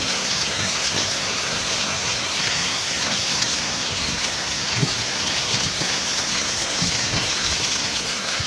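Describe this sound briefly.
Heavy rain mixed with hail falling, a steady loud hiss with many scattered small knocks of hailstones striking.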